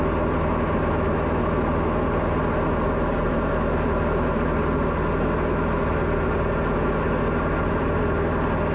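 Diamond DA40's piston engine and propeller droning steadily in flight, heard inside the cockpit: an even, low hum that holds the same pitch and loudness throughout.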